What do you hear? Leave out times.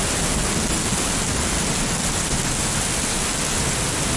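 Rain hissing steadily, with rolling thunder.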